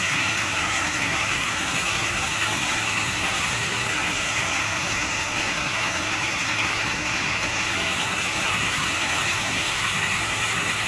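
Diesel engine of a mobile rice mill running steadily, driving the huller: an even drone with a constant hiss of grain and machinery over it.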